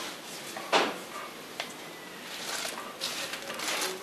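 A few short scrapes against a dry cob wall of clay, sand and straw, the loudest about a second in.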